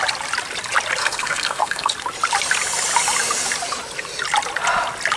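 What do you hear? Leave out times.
Shallow stream trickling, the water noise swelling and easing, with scattered sharp clicks and taps over it.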